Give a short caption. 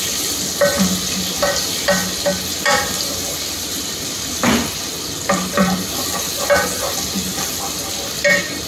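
Food sizzling in a metal pot while a utensil stirs it, clinking and scraping against the pot.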